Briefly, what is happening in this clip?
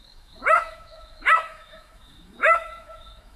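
A dog barking.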